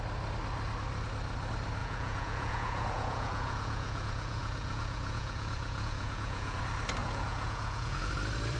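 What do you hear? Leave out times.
2001 Kawasaki ZRX1200R's carbureted inline-four engine idling steadily.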